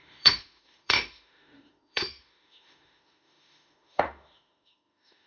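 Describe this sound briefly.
A sledgehammer strikes splitting wedges driven into a log round with sharp, ringing metallic clinks, in spaced groups of two or three blows.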